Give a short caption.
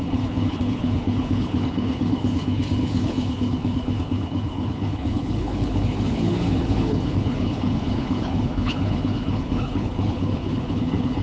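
Hankai Tramway street tram running past on its track: a steady rumble of motor and wheels on rail.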